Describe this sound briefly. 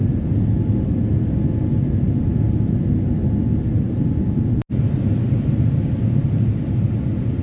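Steady roar of a Boeing 787-9's engines and airflow heard inside the passenger cabin during the climb after takeoff. The roar is mostly deep.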